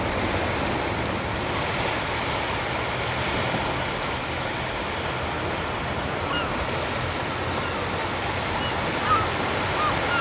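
Gentle surf washing onto a sandy beach: a steady hiss of small breaking waves, with a few faint short high chirps near the end.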